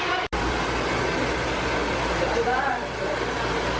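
Handheld hair dryer blowing with a steady rush, with voices faint underneath; the sound drops out for an instant about half a second in.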